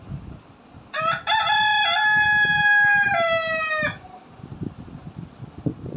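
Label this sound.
rooster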